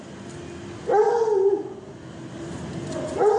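Dog barking during rough play with another dog: two drawn-out barks, one about half a second in and another near the end.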